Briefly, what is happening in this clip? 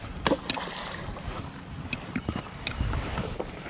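Wind rumbling on the microphone, with scattered sharp clicks and rustles from handling a baitcasting rod and reel through a cast.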